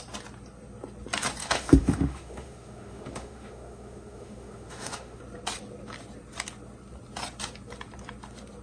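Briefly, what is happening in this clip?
Scattered light clicks and taps from handling a foil-lined baking pan of sauced chicken wings and a knife.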